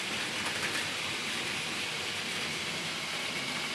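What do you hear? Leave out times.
Several battery-powered Plarail toy Shinkansen trains running on blue plastic track: a steady sound of small motors and wheels.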